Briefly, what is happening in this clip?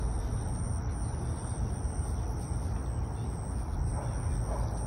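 Outdoor ambience of insects trilling steadily at a high pitch over a low, constant rumble.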